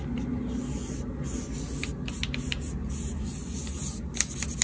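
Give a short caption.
Soft scratchy rubbing of a wet watercolour paintbrush stroking across paper.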